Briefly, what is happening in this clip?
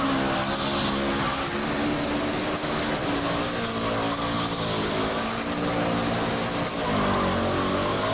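Honda 750-powered reverse trike rat rod doing burnout donuts: the engine revs hard, its pitch wavering up and down throughout, over the steady hiss of the rear tyre spinning on the pavement.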